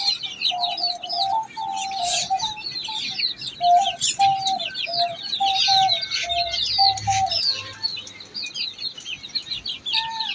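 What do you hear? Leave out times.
A flock of hungry young chicks peeping constantly with rapid, high peeps, mixed with short lower calls that come in runs of several at a time.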